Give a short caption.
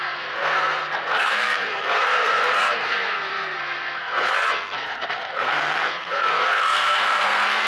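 Metro 6R4 rally car's V6 engine heard from inside the car, revving hard: the pitch climbs and drops again and again as it is driven through the gears and lifted for corners.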